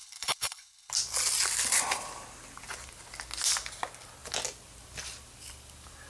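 Packaging crinkling and tearing as a pair of tweezers is unpacked, for about a second, followed by one loud sharp click near the middle and a few fainter clicks shortly after.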